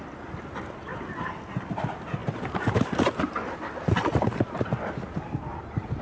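Hoofbeats of a show-jumping horse cantering on a grass arena, getting louder about halfway through.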